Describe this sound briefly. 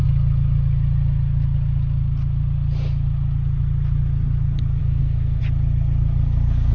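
2005 Lotus Elise's 1.8-litre Toyota four-cylinder idling steadily, heard at the exhaust.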